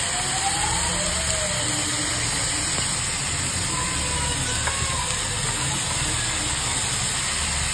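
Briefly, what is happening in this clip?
Chopped, hand-squeezed banana flower sizzling in a hot pan as it is dried out.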